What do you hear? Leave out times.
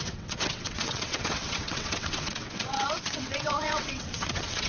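Heavy rain mixed with hail pelting the roof and windshield of a truck, heard from inside the cab as a continuous dense rattle of sharp hits.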